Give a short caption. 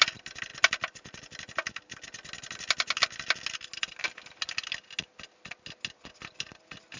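Ratchet wrench clicking in fast runs as rusty screws on a Briggs & Stratton mower engine's recoil starter cover are undone.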